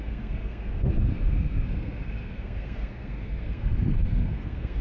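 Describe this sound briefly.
Wind buffeting the microphone of a handheld phone: a steady low rumble.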